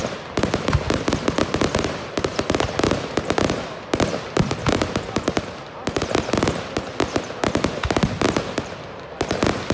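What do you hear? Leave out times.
Fireworks display.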